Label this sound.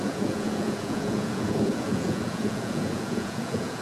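thunder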